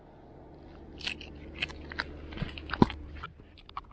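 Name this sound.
drone propellers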